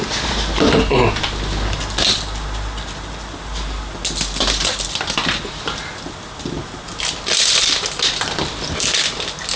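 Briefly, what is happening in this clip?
Close-up eating of crispy battered fried food: irregular crunching bites and chewing, with rustling of paper wrapping.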